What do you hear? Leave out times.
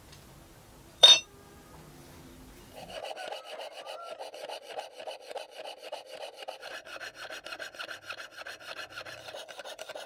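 Fine-toothed hand saw (jeweler's saw) cutting a 1.5 mm brass sheet in rapid, even strokes, with a thin metallic ring from the blade.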